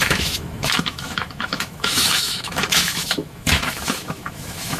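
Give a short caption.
Marker drawing lines on pattern paper along a ruler.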